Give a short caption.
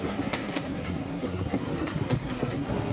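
Heritage steam train's coaches running along the track, heard from an open carriage window on the moving train: a steady loud rumble and rush of air, with wheels clicking over rail joints at uneven intervals.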